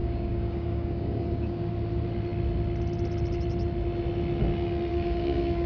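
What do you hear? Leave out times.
Electric Synergy E7se RC helicopter flying high overhead, its motor and rotor blades making a steady drone that holds one pitch.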